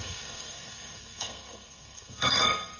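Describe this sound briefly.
Buckwheat crêpe batter ladled onto a hot electric crêpe maker and sizzling.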